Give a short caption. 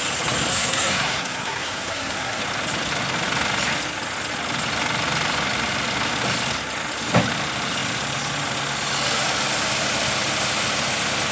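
Scania R490 truck's diesel engine running steadily while the Joab hooklift's hydraulics fold the hook arm down and lift it again.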